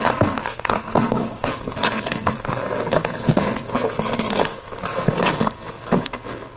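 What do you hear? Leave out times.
Cat gnawing and clawing at corrugated cardboard from inside a box, the cardboard crackling and tearing in quick, irregular bites.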